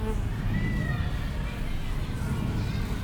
back yard, Cambria Rd, Loughborough Junction, London - hive, cambria road 18 JULY 2014
A hive of bees in the back yard at Cambria Rd. Bees, schoolyard, birds, planes. A hot day after morning storms. WLD 2014.
Roland R-9 with electret stereo omnis
18 July 2014, 13:08